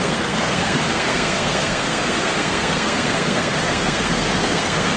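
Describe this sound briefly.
Huay Mae Khamin waterfall: the steady, even rush of falling water, with no change in level.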